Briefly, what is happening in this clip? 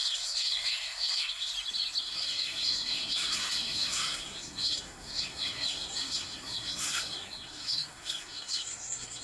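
Birds chirping continuously, many short high calls overlapping.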